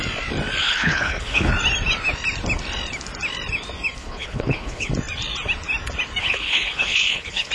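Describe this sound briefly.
Several South American stilts calling.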